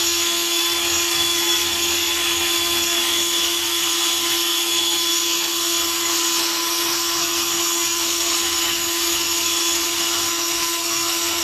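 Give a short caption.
Cordless drill spinning a wire brush wheel around the threads of a brake caliper bracket bolt clamped in a bench vise, scrubbing the threads clean.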